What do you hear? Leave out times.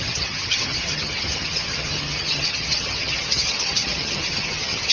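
Heavy rain pouring steadily, with many sharp drop hits on nearby surfaces.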